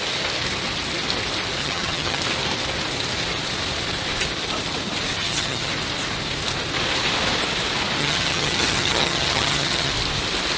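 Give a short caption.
Steady hiss of falling or running water.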